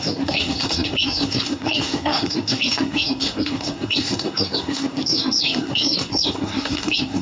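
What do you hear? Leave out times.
Domestic chicks peeping over and over.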